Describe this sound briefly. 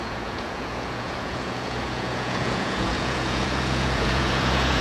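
A motor vehicle's engine and road noise, a low steady hum under a rushing sound, growing steadily louder as it comes closer.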